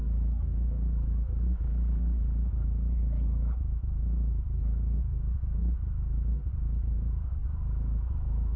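Car engine idling, heard inside the cabin: a steady, loud low rumble.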